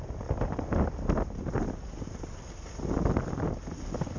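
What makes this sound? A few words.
wind noise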